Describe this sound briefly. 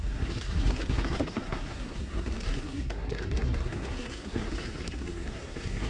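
Trek Remedy full-suspension mountain bike clattering down a rocky, loose trail: a constant rattle of tyres, chain and frame over rocks with many sharp knocks, over a low rumble of wind buffeting the camera.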